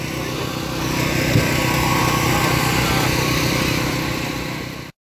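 A small engine running steadily, with a short thump about one and a half seconds in.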